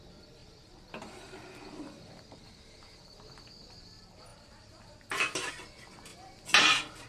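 A spatula stirring boiling moong dal in a metal pan, scraping and clattering against the pan twice near the end, the second time louder.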